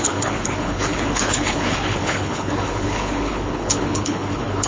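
Soft rustle of a paper tissue rubbed over a metal spoon and fork, with a few light scattered clicks, over a low steady hum.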